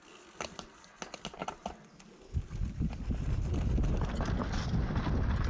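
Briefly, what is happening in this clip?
Mountain bike setting off down a dirt trail.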